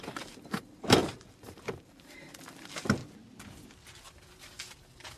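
Irregular knocks and clatters, about half a dozen, the loudest about half a second in and fainter ones towards the end.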